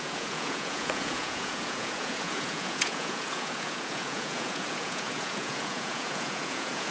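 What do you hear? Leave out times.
Shallow river rushing over stones in a steady, even hiss, with a few faint clicks.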